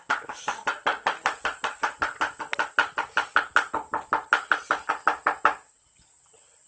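Knife chopping on a wooden board: fast, even strokes about five a second that stop about five and a half seconds in. A steady high chirring of crickets runs underneath.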